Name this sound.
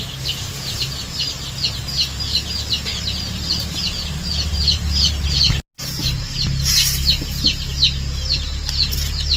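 chicken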